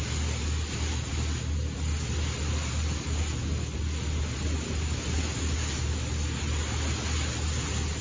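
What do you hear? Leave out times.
Steady, loud drone of a boat's engine under way, with wind and water noise rushing over the microphone.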